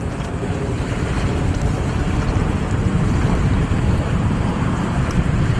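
Steady wind rumble on the microphone, with small waves lapping around the board in the shallows.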